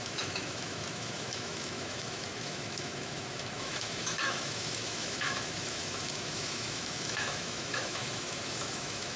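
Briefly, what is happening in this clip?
Vegetables sizzling in hot sesame oil in a nonstick frying pan as a spatula stir-fries them, with sharp scrapes and taps of the spatula against the pan.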